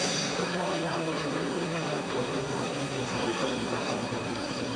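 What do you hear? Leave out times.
San Francisco cable car running along its street rails: a steady rumble and clatter from the car and track.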